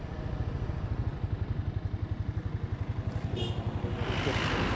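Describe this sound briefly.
Motorcycle engine running steadily while riding.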